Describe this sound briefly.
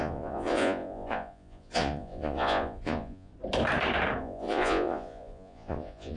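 Table football in play: a string of sharp, irregular knocks and clacks as the ball is struck by the plastic rod figures and hits the table's walls, with the rods knocking in their bearings.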